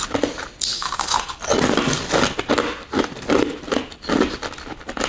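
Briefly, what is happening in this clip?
Crushed ice being bitten and chewed, a fast run of sharp crunches with brief pauses between mouthfuls.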